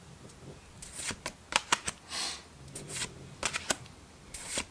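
Pokémon trading cards being flipped through one by one in the hand: a string of short, light card snaps and slides, with a brief swish about halfway through.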